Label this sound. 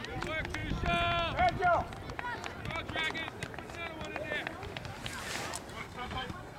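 crowd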